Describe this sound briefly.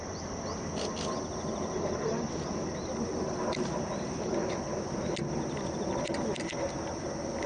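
Steady, high-pitched insect trilling over a low background rumble.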